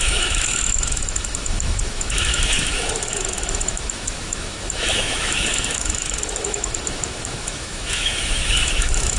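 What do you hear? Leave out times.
Reedbed ambience: a steady high insect buzz.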